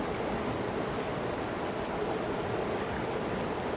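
Fast-flowing river rushing steadily, a constant even rush of water.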